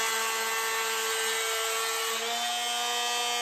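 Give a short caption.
Dremel multi-tool running steadily as it cuts a slot through a trail camera's plastic door, its pitch wavering slightly as it bites.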